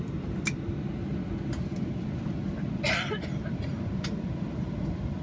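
Cabin noise of a Boeing 737-800 with CFM56-7B26 engines running at taxi idle, a steady low rumble heard from inside the cabin. A sharp click comes just under a second in and a short hiss about three seconds in.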